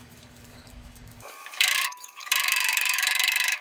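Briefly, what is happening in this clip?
Hand bodywork on the dented sheet-metal roof of a 1948 Willys truck.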